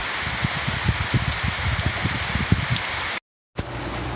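Heavy rain pouring steadily, with irregular low thumps on the microphone. About three and a half seconds in it cuts out for a moment, then steadier, quieter rain on a paved street comes in with a low hum under it.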